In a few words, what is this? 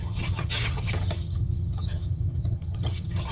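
book pages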